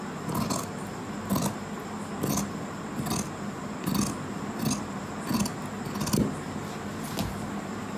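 Fabric scissors snipping through cloth in a steady run of cuts, about one a second, nine in all. One cut about two-thirds of the way through ends in a sharper, louder click.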